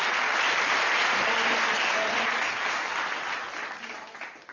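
Audience applauding steadily, fading out over the last second or so.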